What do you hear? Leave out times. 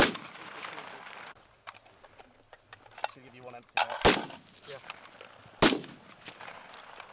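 Small-arms gunfire from infantry rifles.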